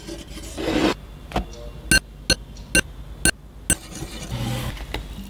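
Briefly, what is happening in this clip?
Kitchen preparation sounds.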